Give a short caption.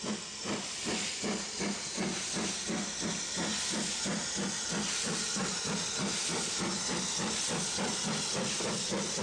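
Steam tank locomotive passing close by under power.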